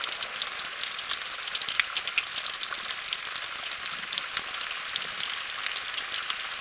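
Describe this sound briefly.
Steady rain falling during a thunderstorm, a dense hiss of many small drop patters with no thunder heard.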